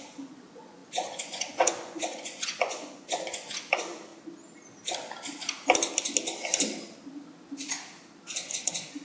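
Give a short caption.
Short bursts of quick clicking from a computer mouse and keyboard, about ten clusters of clicks with brief pauses between them.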